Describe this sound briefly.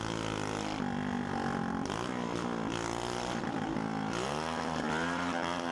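Moped engine revving up and down again and again while riding.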